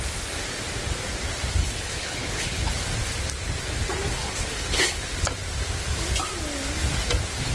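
Wind rumbling on the microphone over a steady hiss, with a handful of sharp clicks or snaps scattered through.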